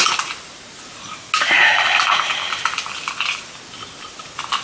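A spoon stirring and scraping a thick paste of powdered peanut butter and water in a small ceramic bowl. There is about two seconds of steady scraping from about one and a half seconds in, and a few light clinks at the start and near the end.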